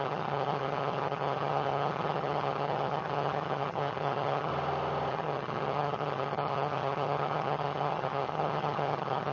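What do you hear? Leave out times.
Single-engine light aircraft's piston engine and propeller running steadily in level cruise: a constant, unchanging hum with no rise or fall in pitch.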